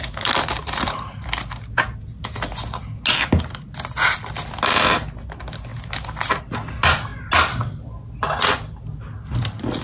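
Small plastic bag of square resin diamond-painting drills crinkling as it is handled, with the drills rattling and several sharp plastic clicks, most of them in the second half.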